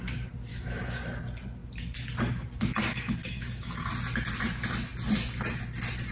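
Locking pliers clamped on a 1940 Ford wing vent assembly, worked against its stuck spring and washer: faint metal clicks and scrapes, with several sharper clicks in the second half, over a steady low hum.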